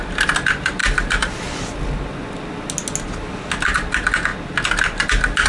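Typing on a computer keyboard: runs of quick keystrokes with a pause of about a second near the middle.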